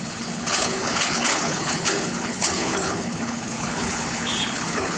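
Caterpillar 320D excavator's diesel engine running with a steady drone, while its steel bucket scrapes and crunches through soil and broken concrete rubble, loudest about a second in.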